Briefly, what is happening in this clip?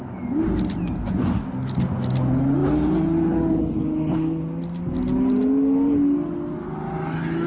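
Supercar engines revving and accelerating, the engine note rising and falling several times. Loud.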